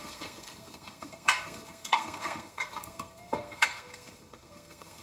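Handling noise as a ribbon bow is pressed and fastened onto the top of a red lantern: ribbon rustling and irregular light clicks and clinks, a few with a brief metallic ring.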